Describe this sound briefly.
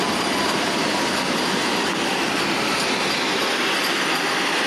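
Vande Bharat Express trainset running past on the rails.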